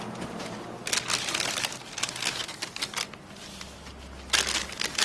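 Tissue paper crinkling and rustling as a watch is unwrapped by hand, in two spells: from about half a second in, and again near the end.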